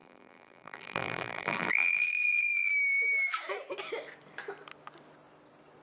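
A rough, noisy shout about a second in turns into a young girl's high-pitched scream, held for about a second and a half and sinking slightly in pitch; a few knocks and rustles follow.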